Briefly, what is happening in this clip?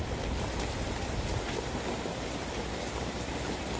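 Steady rain falling on a wet concrete path and leafy plants.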